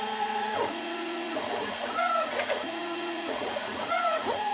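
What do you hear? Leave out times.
CNC router spindle whining as a tapered ballnose bit cuts a pocket in walnut, with a tone that rises and falls in pitch again and again as the machine moves through its passes.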